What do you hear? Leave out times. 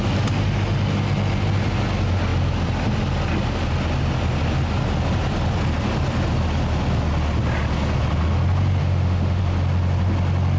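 Piper Warrior's four-cylinder Lycoming engine and propeller droning loudly inside the cabin, with airflow noise, on approach to land. The engine note shifts in steps a few times as power is adjusted.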